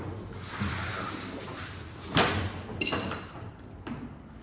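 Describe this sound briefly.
Paint buckets and cardboard sheets being handled on a tiled floor: scattered scrapes and knocks.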